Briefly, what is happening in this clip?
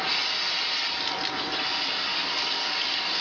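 Kitchen tap running into a stainless steel sink.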